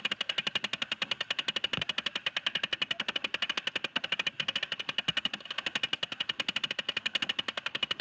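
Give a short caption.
A Kenner Star Wars toy film viewer's film-advance mechanism clattering in a fast, even run of clicks as the film loop plays.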